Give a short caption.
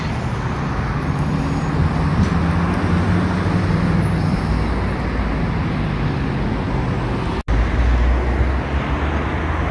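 Steady city street traffic noise from cars passing on the road.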